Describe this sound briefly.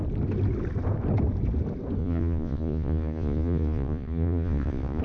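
Wind buffeting the microphone over water rushing and splashing along the hull of a Sunfish sailing dinghy under way.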